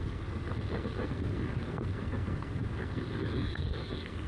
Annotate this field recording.
underwater sound flow in river Sventoji. hydrophone recording.